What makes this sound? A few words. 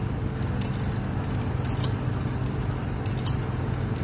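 coins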